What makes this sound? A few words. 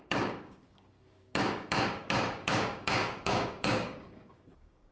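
hammer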